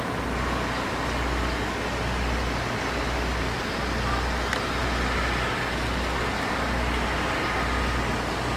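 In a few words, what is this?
golf shot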